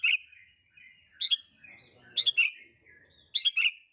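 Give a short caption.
Sooty-headed bulbul (kutilang) calling.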